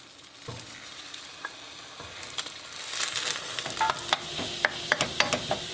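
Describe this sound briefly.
Scattered knocks and clinks of kitchenware.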